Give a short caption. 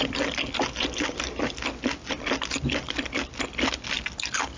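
Close-miked mouth sounds of chewing boiled octopus slices together with sunfish jelly.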